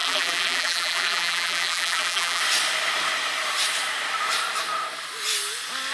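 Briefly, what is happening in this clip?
Sped-up in-car driving sound from a time-lapse: road and engine noise turned into a fast, high-pitched whir with quick rising and falling whines.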